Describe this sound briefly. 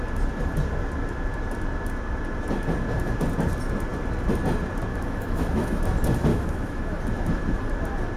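Running noise of a JR Central 117 series electric train heard from inside the cab: a steady rumble of wheels and motors, with occasional clicks of the wheels over rail joints and points. A thin high whine sits over the rumble.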